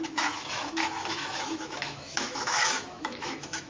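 A spatula scraping around a non-stick pan as it stirs a thick, bubbling curry gravy, in a run of rasping strokes.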